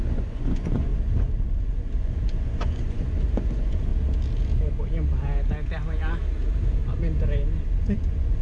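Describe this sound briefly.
A car's tyres and engine heard from inside the cabin while driving on a dirt road: a steady low rumble, with scattered small knocks and rattles.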